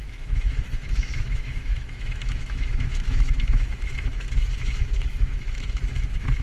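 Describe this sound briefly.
Bicycle ridden over a rough grassy dirt and gravel path: a steady low rumble from the tyres and wind on the camera, with scattered clicks and rattles from the bike.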